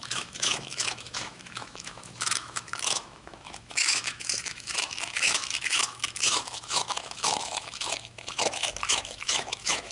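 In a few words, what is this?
dog chewing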